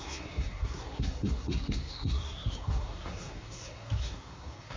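Marker pen writing on a whiteboard: a quick run of short strokes and taps, busiest in the first three seconds, with one more stroke about four seconds in.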